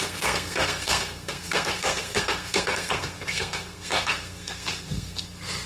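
Tarot cards being shuffled by hand: a run of soft, quick card slaps and flicks, about three a second at first and thinning out toward the end, over a faint steady hum.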